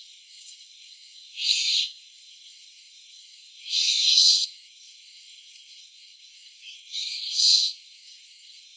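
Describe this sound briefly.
Jungle myna calling.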